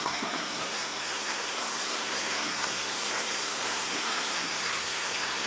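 Steady rush of stream water flowing over and between natural rock pools.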